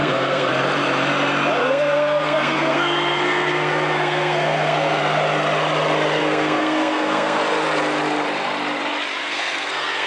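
Big-rig semi truck's diesel engine running hard under full load while it pulls a weight-transfer sled. The note is loud and shifts in pitch as the truck comes up close.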